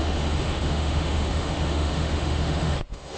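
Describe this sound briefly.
Air plasma cutter cutting 6 mm steel plate.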